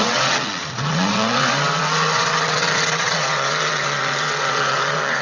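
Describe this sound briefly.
Chevy mega truck's engine revving hard under load in deep mud.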